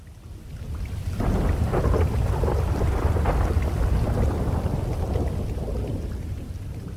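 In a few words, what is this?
thunder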